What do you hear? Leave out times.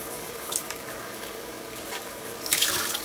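Kitchen faucet running into a stainless steel sink while a plastic basket of mushrooms is rinsed under the stream, the splashing swelling in several louder surges as hands turn the mushrooms in the water.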